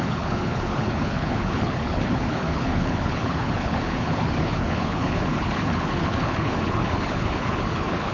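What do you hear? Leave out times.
Diesel engines of large coach buses running close by, a steady, unbroken low drone.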